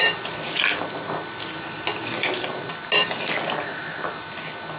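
Metal spoon stirring chickpeas and cherry tomatoes in a glass mixing bowl: quiet stirring with a few sharp clinks of spoon on glass, the loudest about three seconds in.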